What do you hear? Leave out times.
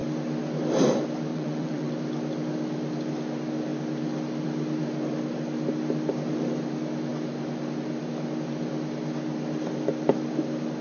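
Steady mechanical hum of several low tones, with a few light taps and clicks scattered through it as small objects are handled on the table.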